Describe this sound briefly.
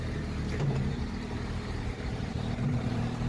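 Engine of the machine lifting a boat out of the water, running steadily with a low hum.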